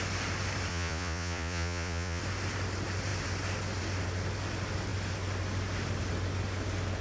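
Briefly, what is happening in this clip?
Motorboat under way: the engine hums steadily, with water rushing along the hull and wind buffeting the microphone.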